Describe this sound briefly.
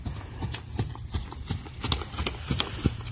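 Horse's hoofbeats on a sand arena.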